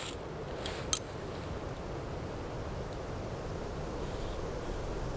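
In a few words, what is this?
wind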